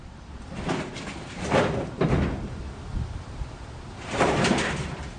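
Long wooden boards being handled on a cart: several sliding scrapes and a few sharp knocks of wood on wood.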